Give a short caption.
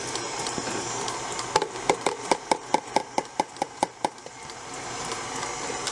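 Electric stand mixer with a wire whisk running steadily, beating flour into cake batter.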